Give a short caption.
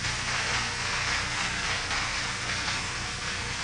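Audience applauding, a dense steady clatter of many hands, over a low electrical hum.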